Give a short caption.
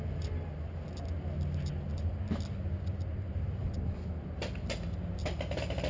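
Low, steady rumble of movement and wind on a body-worn camera's microphone as a paintball player moves through tall grass.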